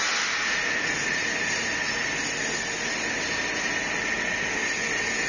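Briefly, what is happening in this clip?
Steady machine noise from a CNC angle-steel punching line running in its workshop.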